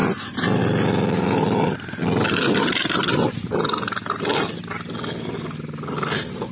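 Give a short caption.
An American Staffordshire terrier puppy and a border terrier play-growling while tugging on a rope toy.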